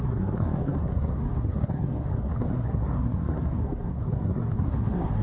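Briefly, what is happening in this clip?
Heavy wind buffeting the microphone of a HOOT dinghy sailing through choppy water, with water rushing and spraying off the hull.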